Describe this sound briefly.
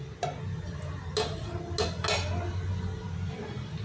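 A cooking pot clinking and knocking against the plastic pudding mould as the last of the cooked chocolate pudding mixture is poured out.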